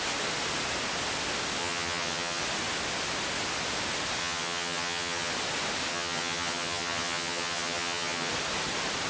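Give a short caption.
Steady loud static hiss from a wireless camera receiver with no signal, cutting in abruptly as the camera's transmitter goes off.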